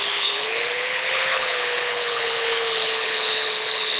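Angle grinder with a sanding disc running steadily against hardened leaf-spring steel, a steady whine over the hiss of abrasion, finishing and polishing the blade. The whine rises a little about a second in as the load on the disc eases, then settles.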